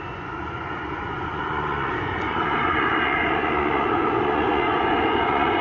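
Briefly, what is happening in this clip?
Boeing 777 on short final passing low overhead.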